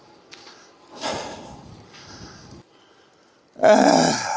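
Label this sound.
breathing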